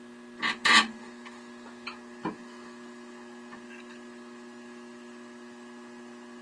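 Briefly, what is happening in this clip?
Sharp knocks and clicks of a turning gouge and the grinder's tool-rest table being handled and readjusted.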